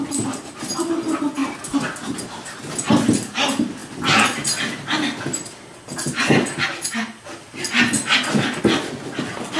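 Australian Cattle Dog mix making excited play vocalisations, a run of short irregular bursts.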